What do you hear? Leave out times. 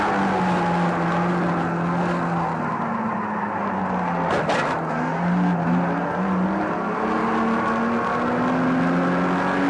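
A banger racing car's engine heard from inside the cabin.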